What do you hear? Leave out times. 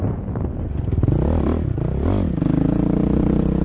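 Motocross bike's engine revving up and down through the gears, heard close on the bike.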